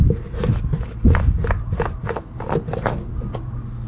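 Oil filler cap being unscrewed by hand and lifted off the engine's valve cover: a run of small clicks and scrapes, with two dull thumps, one just after the start and one about a second and a quarter in, over a low steady hum.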